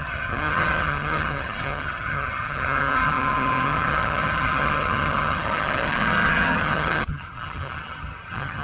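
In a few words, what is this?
snowmobile engine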